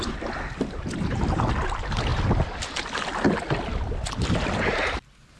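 Kayak out on the water in wind: heavy wind rumble on the microphone with splashing and knocks. It cuts off suddenly about four and a half seconds in, leaving faint water sounds.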